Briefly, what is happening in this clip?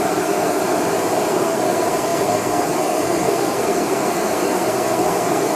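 Steady, even whooshing fan noise from an induction hob with a built-in downdraft extractor while a pot of water heats on it.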